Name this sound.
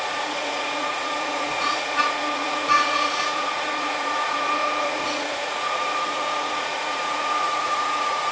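router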